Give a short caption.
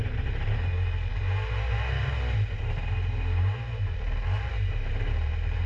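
Kawasaki 650SX stand-up jet ski's two-stroke engine running under way, mixed with the rush of water and spray against the hull. It is heard as a heavy, steady low rumble.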